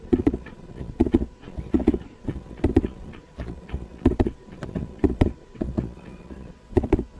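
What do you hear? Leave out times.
Computer keyboard typing in irregular taps.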